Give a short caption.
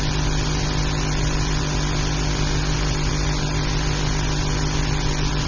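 Steady hiss with a low hum, unchanging and with no distinct events: the background noise of an old film soundtrack.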